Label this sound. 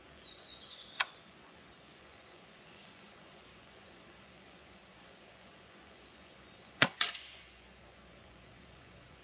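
air rifle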